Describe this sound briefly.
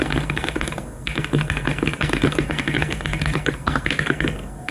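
Mechanical keyboard fitted with Gateron Ink V2 switches being typed on fast and continuously: a dense run of keystroke clacks with a few brief pauses.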